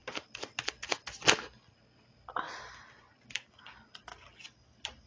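Tarot cards being handled on a cloth-covered table: a quick run of light clicks and taps, a brief rustle about two and a half seconds in, then a few more scattered taps.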